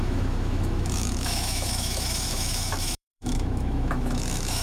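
Large conventional trolling reel being cranked, its gears whirring in stretches, over the steady low rumble of the boat's engine. The sound cuts out completely for a moment a little after two and a half seconds in.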